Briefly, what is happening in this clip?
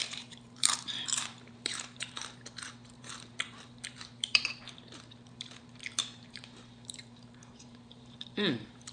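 Close-up chewing and crunching of crisp homemade tortilla chips.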